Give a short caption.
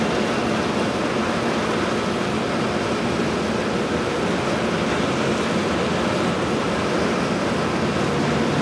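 Industrial exhaust fan running steadily: an even rushing noise with a few faint steady tones humming in it.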